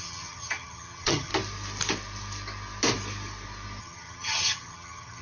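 Plastic clicks and knocks from handling an Electrolux tumble dryer's door and plastic parts, with two louder knocks about a second and a half apart and a few lighter ticks, over a steady low hum.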